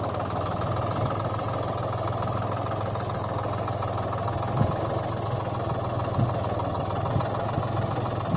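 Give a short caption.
An engine running steadily at idle.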